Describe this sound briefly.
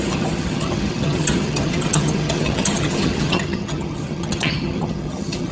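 Computer keyboard typing.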